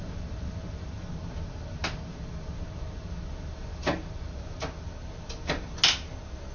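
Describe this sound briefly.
Steady low rumble inside the cab of an NS ICM electric train, with about a dozen irregular sharp clicks and knocks.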